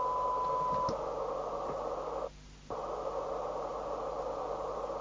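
Received audio from a Fidelity CB2000FM CB radio's loudspeaker: a steady 1 kHz test tone over receiver hiss, the tone stopping after about a second and a half and leaving the hiss alone. The hiss cuts off suddenly about halfway through, comes back a moment later and cuts off again near the end, as the squelch closes and reopens while its preset is being set.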